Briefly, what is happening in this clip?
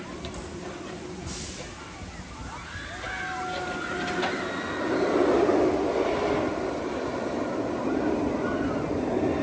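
Steel launched shuttle roller coaster, Mr. Freeze: Reverse Blast, its train rumbling along the track in repeated swells as it runs back and forth over the course.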